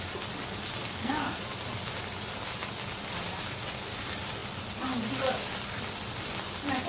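Food frying on a hot cooking surface: a steady sizzle with fine crackles, with faint voices at a few moments.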